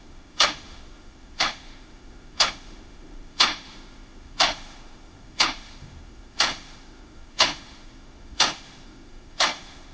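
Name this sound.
clock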